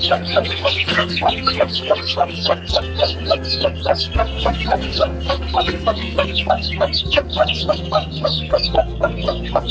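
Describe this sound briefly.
A crowd of young chicks peeping rapidly and without a break, with a broody hen clucking among them.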